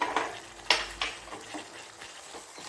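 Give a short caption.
Wooden spatula stirring and scraping crab masala around a pan.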